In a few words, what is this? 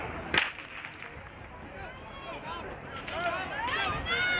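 starting pistol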